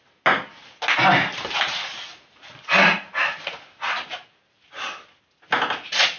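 Table tennis rally: a celluloid ping-pong ball clicking off the bats and the table, hit after hit, roughly every half second to a second. A short vocal sound about two and a half seconds in is the loudest moment.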